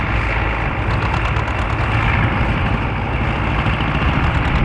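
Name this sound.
tractor engine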